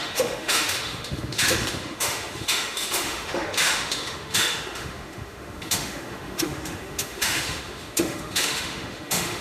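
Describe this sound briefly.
Building-site noise.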